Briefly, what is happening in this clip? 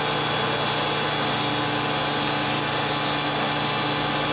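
Steady electrical hum with a faint whir from running computer equipment, unchanging throughout.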